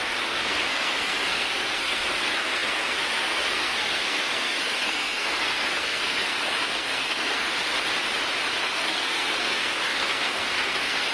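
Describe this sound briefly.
Oxy-acetylene torch flame hissing steadily while welding aluminium on an engine crankcase.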